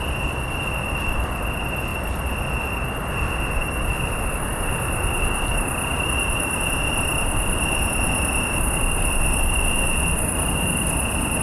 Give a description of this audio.
At Albertov, just behind the Church of St. Apollinaire is long staircase downwards the Studničkova street, where you can find areal of the hospital and other Charles University buildings. The Botanic garden is very close from there. This place is very quiet and beautiful during summer evenings and nights. Along the staircase are small shrubs and benches. You can meet there just loud crickets and very silent lovers during the August. Memories of the summer night and the chorus of crickets.